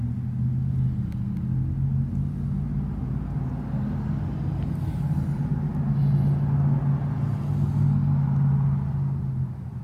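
A steady low rumbling hum with a few held low pitches, like a motor running. It swells up at the start and grows a little louder in the second half.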